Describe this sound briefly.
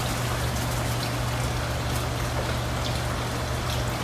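Steady trickling of running water over a constant low hum, typical of a greenhouse hydroponic system's circulating pump and water flow.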